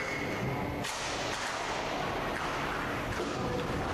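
Inline hockey play in an echoing rink: scattered sharp clacks and thuds of sticks and puck over a steady rink noise.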